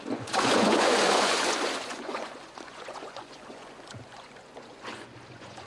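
A loud splash as a diver goes over the side of a small boat into the sea, lasting about a second and a half and fading into softer lapping and small splashes of water.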